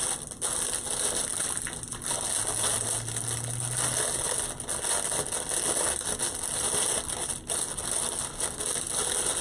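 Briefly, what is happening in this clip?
A thin clear plastic bag crinkling and crackling in the hands as a small decorative pick is unwrapped from it, with many small irregular crackles throughout.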